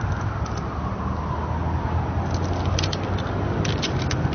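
A distant siren trailing off, its pitch falling over the first two seconds, over a low steady rumble. From about halfway, a run of sharp crackles and clicks from a small plastic nursery pot being squeezed and handled to free a seedling.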